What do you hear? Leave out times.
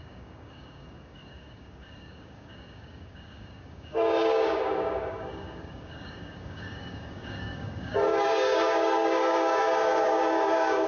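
Norfolk Southern diesel locomotive's air horn sounding a series of blasts as it approaches and enters the grade crossing.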